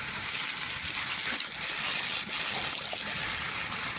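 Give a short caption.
Garden hose water spraying steadily with a hiss as a bullmastiff bites and laps at the stream, with several short bursts of splashing as its mouth catches the water.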